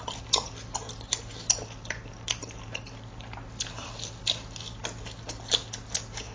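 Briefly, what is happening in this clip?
A person chewing and biting into crispy fried dumplings.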